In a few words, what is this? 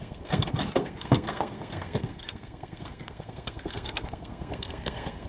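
footsteps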